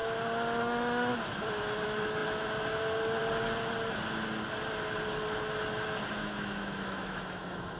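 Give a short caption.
Inline-four sport motorcycle engine on the move, with wind rushing over the microphone.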